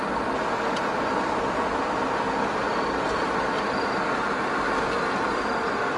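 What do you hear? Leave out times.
Steady road and engine noise heard inside a moving car.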